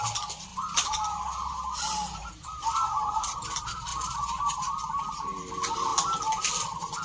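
Several caged zebra doves (perkutut) cooing at once, their rolling, stepped notes overlapping into a near-continuous chorus, with a brief lull about two and a half seconds in.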